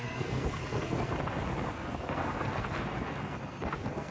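Heavy wind buffeting the microphone on a motorboat under way, over the steady rumble of the boat running across the water.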